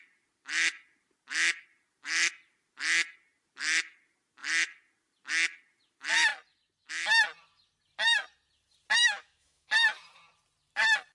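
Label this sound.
duck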